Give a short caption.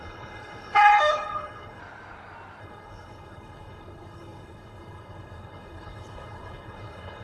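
Former ÖBB class 2143 diesel-hydraulic locomotive hauling a passenger train.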